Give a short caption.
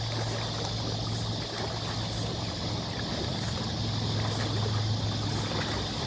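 Riverbank ambience.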